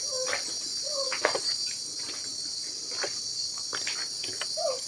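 Steady, high-pitched chorus of crickets. Over it an unidentified animal gives a short, low call twice, about half a second and a second in, and a higher call that rises and falls near the end; a bird is guessed. A few knocks are also heard.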